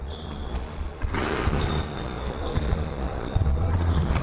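A basketball bouncing on a wooden gym floor during play, a run of irregular thuds, with players' shouts over it.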